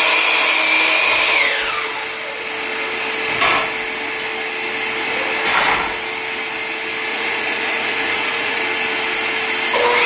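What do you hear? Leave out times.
A DeWalt miter saw makes three crosscuts through wooden tongue-and-groove boards. Each time the motor spins up, the blade cuts and the motor winds down. A shop vacuum hums steadily throughout, and there are sharp knocks between the cuts.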